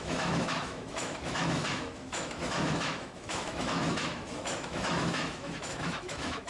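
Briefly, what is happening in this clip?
Giant De La Vergne single-cylinder oil-burning engine running: a rhythmic mechanical knocking and clattering from its valve gear.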